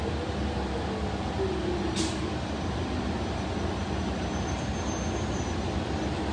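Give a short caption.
Interior sound of a New Flyer Xcelsior XD40 diesel bus under way: the Cummins L9 engine and Allison B400R automatic transmission drone loudly with road noise.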